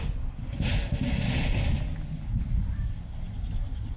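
Short hisses of solvent cleaner sprayed from a hand pump sprayer and a cloth wiping across a perforated metal security door. A low rumble of wind on the microphone runs underneath.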